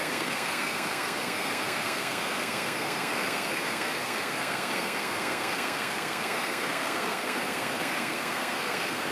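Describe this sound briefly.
Hara Fudō Falls, a tall mountain waterfall, pouring down a rock face: a steady, unbroken rush of falling water.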